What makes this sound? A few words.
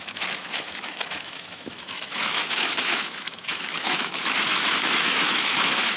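paper sheet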